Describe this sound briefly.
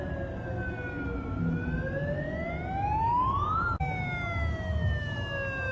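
A siren wailing in long, slow sweeps.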